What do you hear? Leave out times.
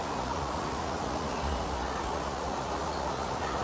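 Garden ambience: a steady low background noise with small birds chirping faintly now and then, including two short runs of quickly repeated notes.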